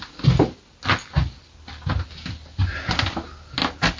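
Irregular footsteps crunching over debris on the floor of a train carriage corridor, a short gritty crunch every half second or so, the loudest about half a second in.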